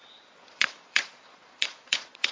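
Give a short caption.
A small hatchet tapping a walnut held on a flat stone to crack its shell.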